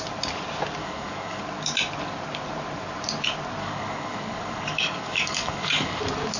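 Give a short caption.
Small craft knife slitting the sticky tape that binds a pack of 18650 lithium-ion cells, a scattering of faint clicks and crackles.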